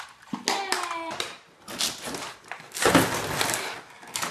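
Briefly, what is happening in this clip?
Clear plastic packaging crinkling and rustling as a toy set's plastic tray is unwrapped, with irregular clicks and rattles of plastic pieces.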